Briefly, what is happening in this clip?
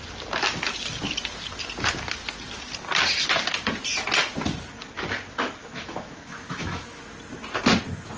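Scattered knocks and clatters of bread-making work at a clay tandoor, over a steady hum.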